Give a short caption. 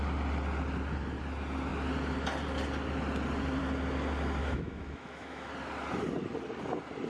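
Cummins six-cylinder turbo diesel engine of a self-propelled crop sprayer running.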